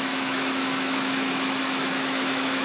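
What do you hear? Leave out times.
A group of robot vacuums running at once, iRobot Roombas among them: a steady whir and hiss of many motors and brushes, with a constant low hum.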